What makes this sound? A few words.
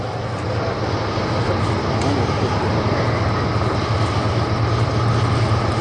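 freight train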